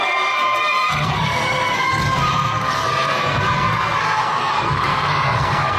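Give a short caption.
Live basketball game sound: a ball being dribbled and bounced on a hardwood court, under a steady mix of players' and onlookers' voices. The background shifts abruptly several times as clips change.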